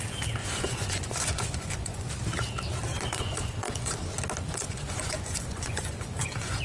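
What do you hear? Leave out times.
Hands wrapping and pulling cord around the legs of a pine-pole sawhorse.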